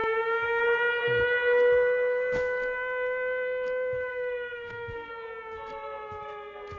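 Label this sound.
siren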